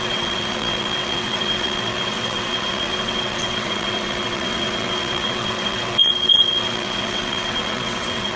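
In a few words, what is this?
fire alarm panel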